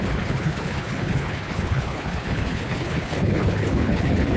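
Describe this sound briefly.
Heavy rain pouring steadily onto a metal roof.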